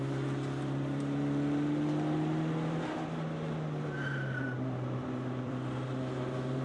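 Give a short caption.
Mitsubishi Lancer Evolution III's turbocharged four-cylinder engine heard from inside the cabin, driven hard on track. The engine note climbs through each gear and drops sharply at every shift, over a steady rush of road and wind noise. A few short high-pitched squeals come in between.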